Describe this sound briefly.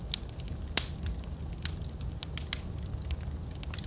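Wood fire burning in a fireplace grate, crackling with frequent irregular sharp pops over a steady low rumble of the flames.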